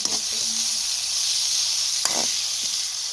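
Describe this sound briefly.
Onion, tomato and green-chilli masala sizzling in oil in a metal karahi while a slotted metal spoon stirs it, scraping and clicking against the pan.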